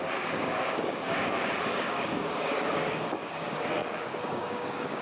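Airliner engines running, a loud, steady rush of noise.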